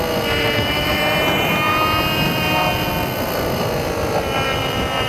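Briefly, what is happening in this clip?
Motorcycle engine running under way with wind noise, a steady low drone.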